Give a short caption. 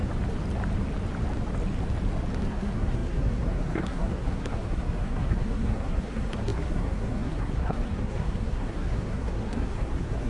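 Steady rain-sound track: an even hiss of rainfall with scattered drop ticks and a low rumble underneath.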